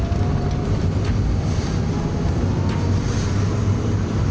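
Engine and road noise of a 2008 Mini Cooper S with a 1.6-litre turbocharged four-cylinder, heard from inside the cabin while driving: a steady low rumble, with a faint whine rising slightly in pitch during the first second.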